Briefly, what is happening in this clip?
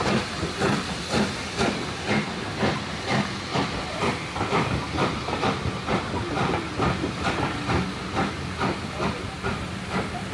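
Steam locomotive pulling away.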